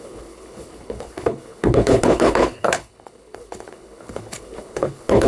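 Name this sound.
mallet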